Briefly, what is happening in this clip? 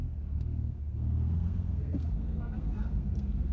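Steady low rumble of a car's engine and road noise heard from inside the cabin as it creeps through slow city traffic.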